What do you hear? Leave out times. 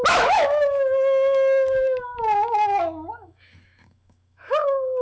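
A small dog howling in two long, drawn-out howls.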